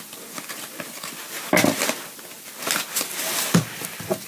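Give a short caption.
Foil-lined trading card pack wrapper being torn open and crinkled by hand.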